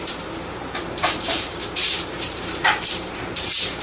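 Silicone pastry brush swiping oil across an aluminium-foil-lined baking sheet: a string of short, irregular swishes.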